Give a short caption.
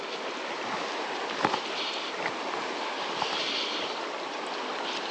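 Flowing river water rushing steadily, with a few short sharp clicks or knocks.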